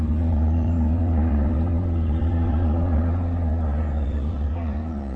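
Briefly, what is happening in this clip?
Light single-engine propeller airplane flying past.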